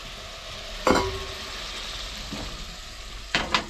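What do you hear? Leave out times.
Onions, tomatoes and peppers sizzling in hot oil in a stainless steel pot over a wood fire, stirred with a spatula.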